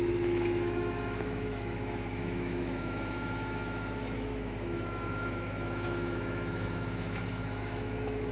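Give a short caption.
John Deere mini excavator's diesel engine running steadily under load while its hydraulics work the bucket, pulling soil back into the trench.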